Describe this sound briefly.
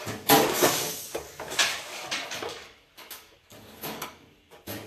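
Bent 20 mm stainless steel tube being handled against stainless sheet-metal oven panels as it is fitted into place: a series of irregular metallic clanks, knocks and scrapes, some with a short ring.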